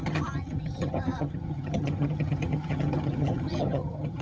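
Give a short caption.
Plastic barrel cars of a towed barrel train rumbling and rattling as they roll over a bumpy dirt track, with knocks and clatters throughout. Bits of voices come through the noise.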